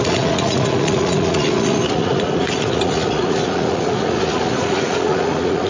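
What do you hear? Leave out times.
Paratha frying in oil on a large flat tawa over a steady low rumble.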